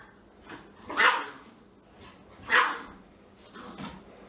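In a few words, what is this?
dog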